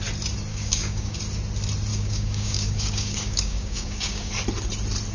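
Glowing charcoal embers in a grill crackling and ticking with many small sharp pops as the coals are poked with a rod, over a steady low hum.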